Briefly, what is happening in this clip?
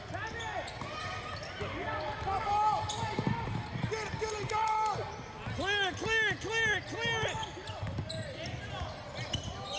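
Basketball game on a hardwood gym court: a ball bouncing and sneakers squeaking on the floor.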